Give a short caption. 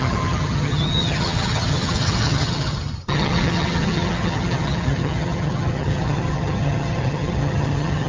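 Kubota DC-105X rice combine harvester's diesel engine running steadily under load while it works through a muddy paddy.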